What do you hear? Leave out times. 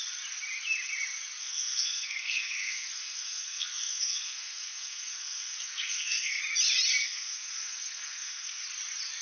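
Forest ambience.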